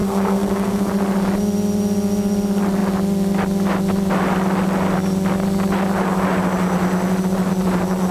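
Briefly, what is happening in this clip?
F330 quadcopter's brushless motors and propellers buzzing steadily in flight, heard from the onboard camera, with rushing air noise that swells and fades several times.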